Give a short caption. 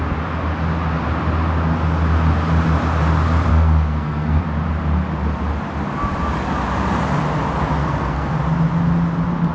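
Vauxhall Astra Mk4 with a Subaru-style ('Scooby') aftermarket exhaust: a low steady engine note.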